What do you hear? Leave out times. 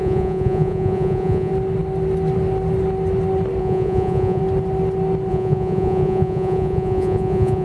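Cabin noise of an Airbus A318 taxiing, heard inside the cabin: the jet engines at taxi power give a steady low rumble with a constant hum-like tone over it, unchanging throughout.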